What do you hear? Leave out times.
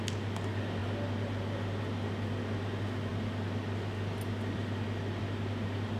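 Steady low hum and hiss of a kitchen ventilation fan, with a few faint clicks of scissors snipping cling film.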